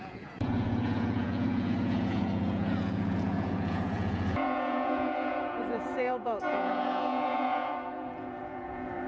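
A loud, deep horn blast starts suddenly about half a second in and holds steady. About four and a half seconds in it gives way abruptly to a higher-pitched horn tone, which fades out near the end.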